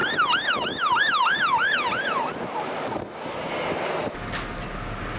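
Ambulance siren sounding as an emergency convoy passes: a slow wail glides up into a fast yelp, about two and a half sweeps a second, which stops about 2.5 s in. A vehicle then rushes past. About 4.1 s in, the sound cuts to a steady low rushing noise.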